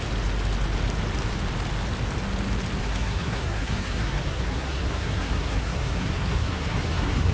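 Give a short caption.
Steady rain falling, an even hiss with scattered drop ticks on surfaces.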